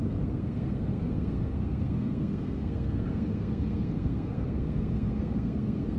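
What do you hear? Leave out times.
Steady cabin noise of an Airbus A319 descending on approach to land, heard from a seat over the wing: engine drone and rushing airflow, with a steady low hum.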